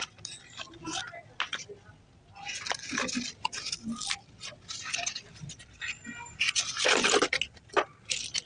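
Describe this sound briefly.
Cardboard packets of slate pencils being handled and opened: scattered rustling of cardboard and paper with sharp clicks of the slate sticks knocking together.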